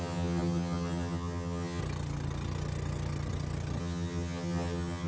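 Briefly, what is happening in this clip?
Boat engine running steadily while the boat is under way.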